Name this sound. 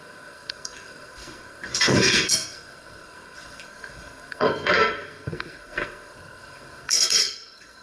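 dishes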